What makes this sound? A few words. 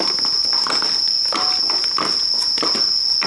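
footsteps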